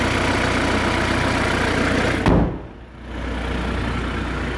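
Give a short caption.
2019 Hyundai Tucson's CRDi four-cylinder diesel engine idling steadily.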